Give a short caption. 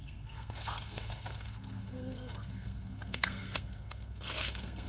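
Wood fire crackling and popping under salt-crusted fish roasting on a stick rack.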